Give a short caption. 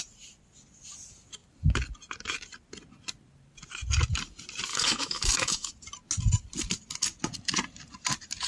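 Plastic parts of a disassembled Lyft car sign being handled.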